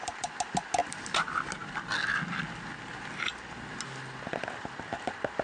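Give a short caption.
Kitchen food-prep sounds.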